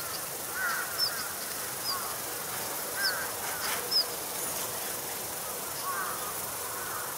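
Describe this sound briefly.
Carrion crows calling faintly from their rooftop roost.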